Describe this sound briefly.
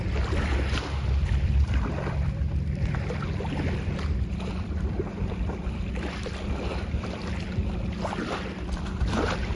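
Small waves lapping and splashing at a pebbly shoreline in irregular little bursts, with wind rumbling on the microphone.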